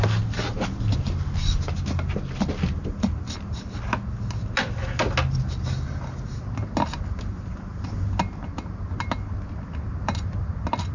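Hands working in a car's engine bay during an intake install: scattered small clicks and knocks of parts being handled, the sharpest about four and a half seconds in and again at seven, over a low steady hum.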